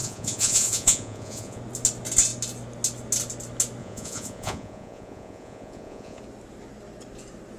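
Electrical arcing on a CD's metal layer inside a running microwave oven: rapid crackling and snapping sparks over the oven's steady hum. The sparking stops with a knock just under five seconds in, leaving a weaker hum.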